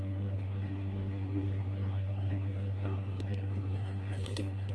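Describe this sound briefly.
Steady low electrical hum of room tone.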